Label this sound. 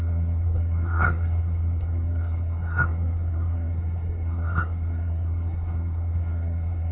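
goose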